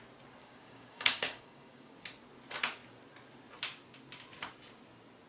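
Cat chewing a raw lamb neck, with sharp, irregular crunches and clicks of teeth on bone and gristle, about ten in all, the loudest a little under one and a half seconds in.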